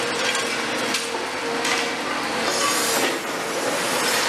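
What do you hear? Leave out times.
A CAT 336F long-reach demolition excavator crushing concrete with its hydraulic crusher jaws. There is a steady mechanical whine from the machine, under continuous crunching, grinding and cracking of breaking concrete and clattering of falling debris.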